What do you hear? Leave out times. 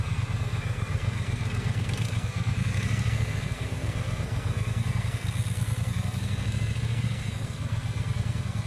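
A car engine running steadily close by with a low, even rumble.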